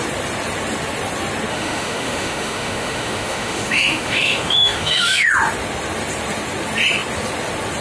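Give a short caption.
Common hill myna giving a few short whistled calls.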